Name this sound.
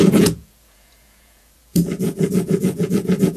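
ink brayer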